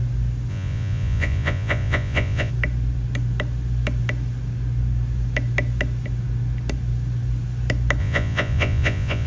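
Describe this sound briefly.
Sharp metal clicks of a fine steel setting tool on the pavé seats of a cast metal pendant.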